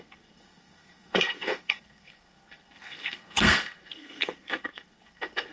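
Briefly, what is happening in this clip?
Workbench handling noises.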